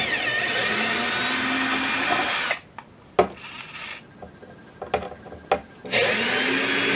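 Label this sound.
cordless drill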